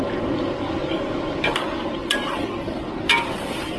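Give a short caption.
Chicken offal and holy basil being stir-fried in a wok: steady sizzling, with four sharp clinks of the spatula striking the wok.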